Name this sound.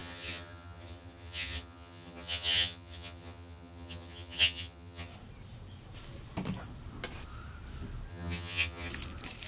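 onion peeling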